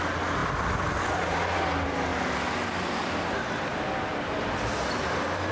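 Busy street traffic, with a double-decker bus's diesel engine running close by over a steady wash of road noise.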